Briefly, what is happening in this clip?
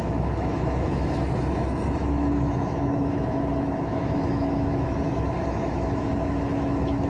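Motor vehicle driving along a highway: a steady engine drone and road noise.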